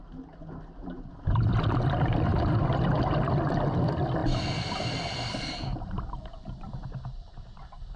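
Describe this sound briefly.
A scuba diver breathing through a regulator underwater.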